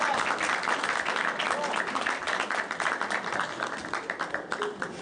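Spectators clapping for a point just awarded in a kendo match, the applause thinning out and fading away over the few seconds.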